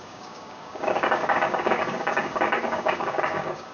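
Hookah water bubbling as a long draw is pulled through the hose: a dense, rapid gurgle that starts about a second in and stops just before the end, lasting close to three seconds.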